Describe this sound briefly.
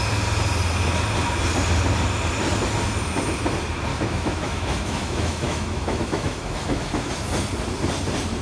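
A JNR DD51 diesel-hydraulic locomotive hauling a freight train passes.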